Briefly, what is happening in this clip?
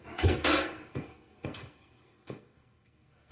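Scattered handling knocks and clicks from tools and parts.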